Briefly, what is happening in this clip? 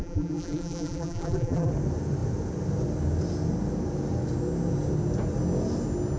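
SNCF Z2N double-deck electric multiple unit Z 20895 standing at the platform, giving off a steady electrical hum with one held tone and a few light clicks.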